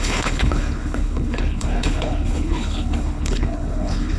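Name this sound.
battery terminal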